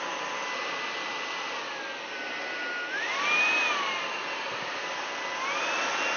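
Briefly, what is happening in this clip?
Ultenic FS1 cordless stick vacuum starting up and running with a steady rushing noise and a high motor whine. The whine steps down, briefly rises and falls.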